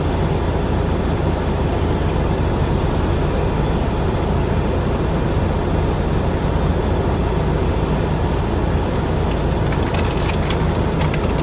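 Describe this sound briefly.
Steady low vehicle engine rumble heard from inside a car's cabin.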